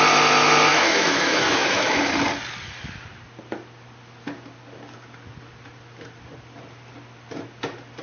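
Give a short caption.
Corded electric jigsaw cutting a handle opening through the top panel of a speaker cabinet.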